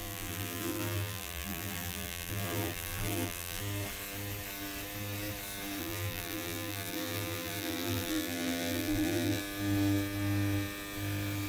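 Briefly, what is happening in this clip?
Electric hair clippers buzzing while trimming hair. The low buzz keeps cutting in and out and swelling as the blades work through the hair.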